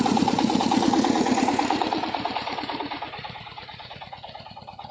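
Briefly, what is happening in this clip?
Single-cylinder diesel engine of a công nông farm truck running steadily while it powers a chain-driven cable winch to haul the cassava-laden truck up a rocky slope.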